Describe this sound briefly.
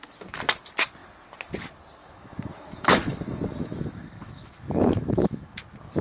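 Several sharp clicks and knocks.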